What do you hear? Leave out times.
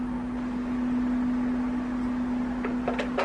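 Plastic milk-carton cap and carton being handled.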